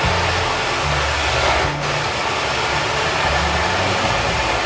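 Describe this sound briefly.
Handheld electric mixer running steadily at one speed, beating a liquid egg-and-milk mixture in a pot.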